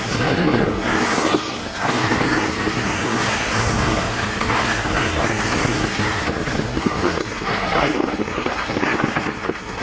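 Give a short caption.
Strong wind buffeting the microphone: a loud, rough rushing that gusts and drops back, with a few brief lulls.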